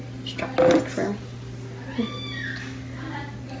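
A single sharp knock about a second in, followed by faint, soft sounds and a low steady hum.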